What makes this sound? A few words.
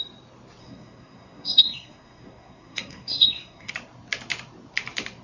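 bird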